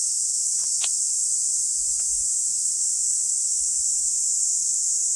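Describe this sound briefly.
Insect chorus: a steady, high-pitched drone that holds unchanged throughout.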